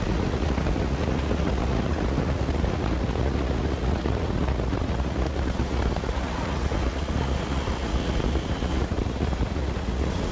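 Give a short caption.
125cc two-stroke shifter kart engine running hard at race speed, heard from an onboard camera and mixed with heavy wind rush.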